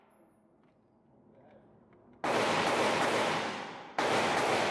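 Fairly quiet at first, then two loud bursts of rapid gunfire, one starting suddenly about two and a half seconds in and another about four seconds in.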